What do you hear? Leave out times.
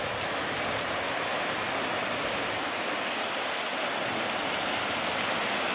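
Waterfall.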